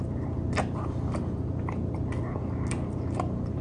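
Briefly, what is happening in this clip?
A person chewing a mouthful of garlic knot.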